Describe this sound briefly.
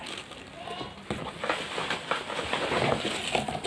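Plastic packaging rustling and crinkling as a parcel is opened and its contents handled, a continuous crackle with louder bursts of crinkling.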